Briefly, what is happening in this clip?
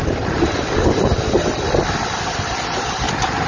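Steady low rumbling background noise with a few light clicks.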